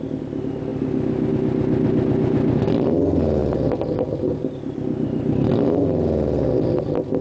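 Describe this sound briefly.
2008 Subaru WRX turbocharged flat-four heard through its turbo-back dual exhaust, revved again and again while parked, each rev rising sharply and falling back toward idle.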